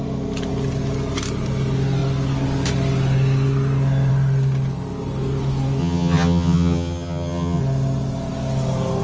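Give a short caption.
A motor running steadily at one constant pitch, with a few sharp clicks and knocks over it.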